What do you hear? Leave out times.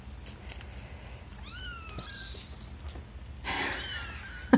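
Newborn kittens mewing.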